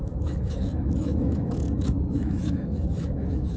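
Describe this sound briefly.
A D2 steel fixed-blade bushcraft knife shaving thin curls down a split wooden stick to make a feather stick: a series of short, scratchy scraping strokes of the blade through the wood, coming at irregular intervals.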